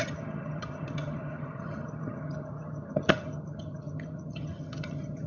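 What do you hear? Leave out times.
Spoons and forks clinking and scraping on ceramic plates and bowls during a meal.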